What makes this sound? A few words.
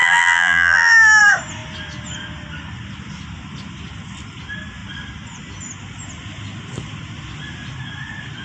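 rooster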